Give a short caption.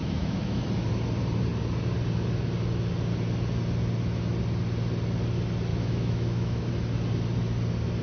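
Engine and propeller of a single-engine high-wing light aircraft droning steadily in cruise, heard inside the cabin.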